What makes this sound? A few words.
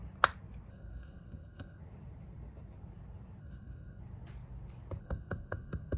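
ink pad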